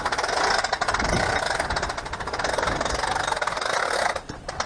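A small electric motor with a fast gear rattle running for about five seconds, stopping abruptly, then running again briefly.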